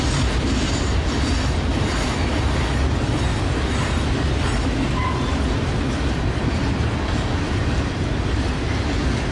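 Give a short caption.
Train cars rolling past steadily, wheels clacking over the rail joints, with a few brief, faint wheel squeals.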